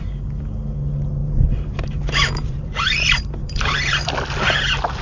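Spinning reel working against a hooked small redfish (red drum): from about one and a half seconds in, the drag buzzes in several short bursts as the fish pulls line, over a low steady hum.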